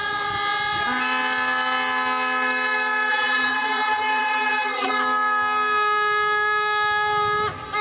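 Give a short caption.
Several handheld horns sounded together by a marching crowd, holding long steady notes at different pitches that overlap without pause.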